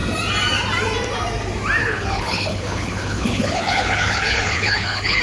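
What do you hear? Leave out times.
Young children playing, their high-pitched voices calling, chattering and squealing over one another, over a steady low hum.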